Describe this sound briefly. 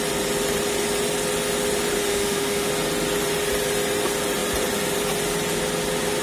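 iRobot Roomba e5 robot vacuum running steadily, its motor giving a constant hum over an even rushing noise.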